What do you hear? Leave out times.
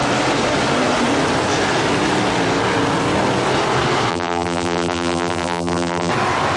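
V8 engines of dirt-track modified race cars running at speed around the oval, several at once, their pitch rising and falling as they lift and get back on the throttle through the turns.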